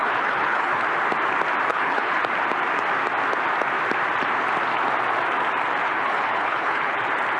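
Large congregation applauding steadily.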